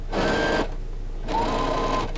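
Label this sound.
sewing machine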